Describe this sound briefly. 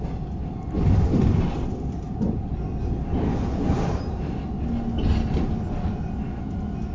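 Taiwan Railways EMU600 electric multiple unit running, heard from inside the carriage: a steady rumble of wheels on rail with a constant hum.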